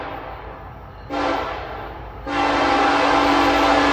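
A Norfolk Southern diesel locomotive's air horn sounding a chord for a grade crossing: a long blast fading out, a short blast about a second in, then a long blast starting about halfway through. This is the close of the long-long-short-long crossing signal.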